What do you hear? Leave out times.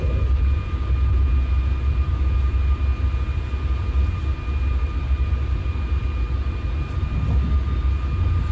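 Inside a passenger coach of a moving E464-hauled suburban train: a steady low rumble of the wheels running on the track.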